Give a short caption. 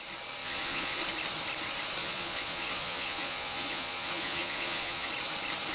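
Creality FDM 3D printer running.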